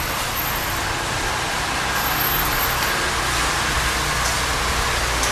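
Steady urban road traffic: a low rumble of cars going by, growing slightly louder in the second half.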